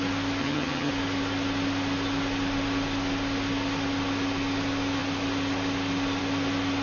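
Steady background hum: one constant mid-pitched tone over a low drone and faint hiss, with nothing else happening.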